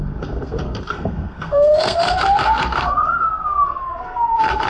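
Airsoft guns firing: a few single shots, then a fast burst of about ten shots a second about two seconds in, and a short second burst near the end. Over them a siren winds up in pitch and then slowly falls, the signal that the game has ended.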